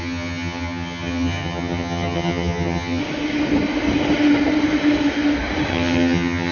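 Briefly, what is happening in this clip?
Freightliner Class 66 diesel locomotive and its container wagons passing at speed, the wheels clattering on the rails over a steady drone. Some wagons have flat wheels, which knock as they roll.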